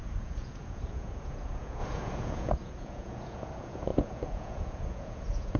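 Balloons and tape being handled against a car roof: a few sharp taps and knocks, the loudest about two and a half seconds in, with faint rubbing between them. Under it is a steady low rumble of wind on the microphone.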